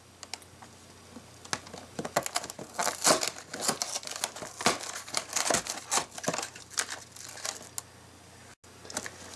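Cardboard LEGO set box being opened by hand: a run of sharp crackles and tearing as the end flap and seal are pulled open, then a denser rustle near the end as the contents are drawn out.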